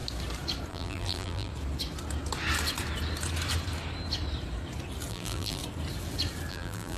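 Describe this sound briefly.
Park ambience without speech: a low steady rumble with scattered short bird chirps.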